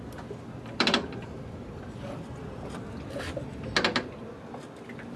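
Sharp metallic clacks from a 1953 Harley-Davidson panhead's kick-start lever and its mechanism as the engine is turned over slowly by hand, without firing, to find the cylinders' timing point. There is a loud double clack about half a second in, a fainter one past the middle, and another loud double clack just after it.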